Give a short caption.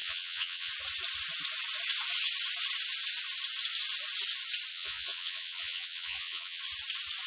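Masala-coated fish pieces sizzling steadily in hot oil on a dosa tawa as more pieces are laid into the oil to shallow-fry.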